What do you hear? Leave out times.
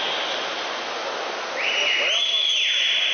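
Spectators' shrill whistles over crowd noise in a pool hall.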